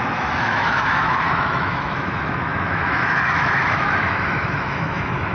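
Steady road and wind noise heard from inside a car driving at highway speed. The noise swells twice, about half a second in and again around three seconds in.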